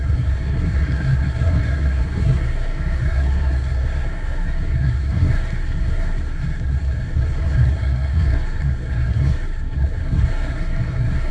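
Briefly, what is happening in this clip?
Police motorcycle engines running steadily at a slow procession pace, heard from a camera mounted on one of the bikes, with a deep low hum.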